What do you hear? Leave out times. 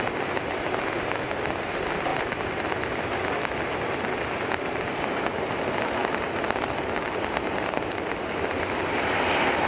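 Steady rain falling on a nearby surface, a continuous hiss and patter.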